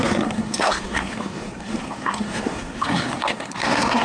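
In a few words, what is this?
fish splash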